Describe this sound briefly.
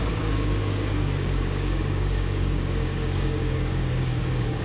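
Rotax 800 E-TEC two-stroke twin snowmobile engine running steadily on a dyno after a full-throttle pull, made with the fuel richened by 2%, which cost power.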